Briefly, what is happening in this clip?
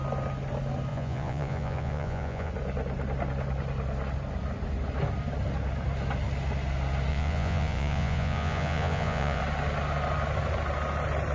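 Bobcat E85 excavator's diesel engine running steadily as the machine tracks around, its travel alarm beeping repeatedly in stretches.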